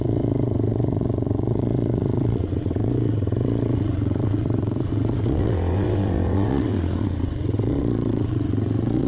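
Can-Am DS 450 quad's single-cylinder four-stroke engine running steadily as it is ridden, heard close up from the rider's seat, with the revs rising and falling about five to seven seconds in.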